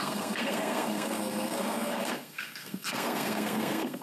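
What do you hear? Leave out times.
A Jura automatic coffee machine's motor whirring in two runs.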